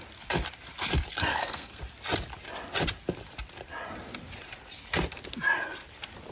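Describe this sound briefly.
Steel shovel digging into soft earth and root-bound soil: irregular scrapes, chops and thuds as the blade is driven in and soil is lifted.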